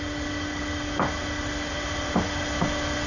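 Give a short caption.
Coconut sap boiling hard in a wok over a wood fire: a steady hiss and hum.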